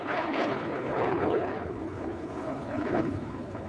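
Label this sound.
jet engine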